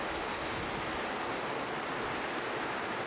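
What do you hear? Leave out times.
Steady rushing of flowing river water, with a few faint, short, high bird chirps over it.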